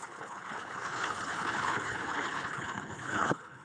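Ice water sloshing and splashing as a bucket is filled from a cooler, ending with a sharp knock about three and a half seconds in.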